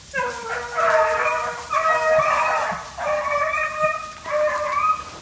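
A pack of Patch hounds baying on the track of a swamp rabbit (canecutter), several voices overlapping in long, drawn-out bays.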